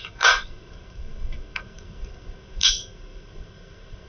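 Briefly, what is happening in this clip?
Irregular small clicks and taps of an iPhone 6s being reassembled by hand with a precision screwdriver.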